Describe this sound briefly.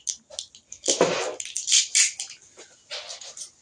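Brown packing tape being pulled off its roll and wrapped around a broom handle, in several short ripping pulls.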